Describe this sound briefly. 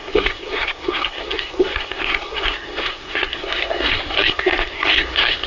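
A wooden churning stick worked in a pot of milk, giving quick irregular knocks and slaps.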